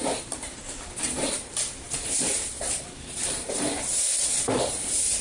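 A hairbrush drawn through long, knotted hair in repeated strokes, each a short rustling hiss, about one a second. There is a sharp knock a little before the end.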